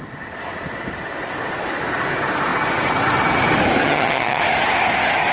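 Class 91 electric locomotive and its InterCity 225 train drawing near: the noise builds over the first three seconds, then holds as a steady rush.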